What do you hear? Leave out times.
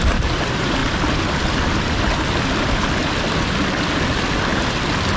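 Steady rush of flowing water.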